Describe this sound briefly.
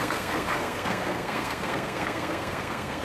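Water running from the tap of a plastic water jug into a cooking pot, a steady stream.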